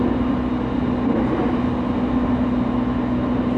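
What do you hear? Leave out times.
Running noise inside a JR 209-0 series electric train, motor car MoHa 209-135, an unrenewed car still with its original equipment.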